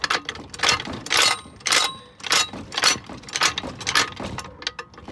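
Hydraulic floor jack being pumped up, a short mechanical noise with each stroke of the handle at about two strokes a second, as the saddle rises toward the car's jack point. The strokes fade out near the end.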